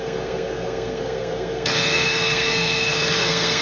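Laser cutter at work on MDF: a steady blowing hiss with a faint high whine, cutting in suddenly about halfway through over a low steady hum.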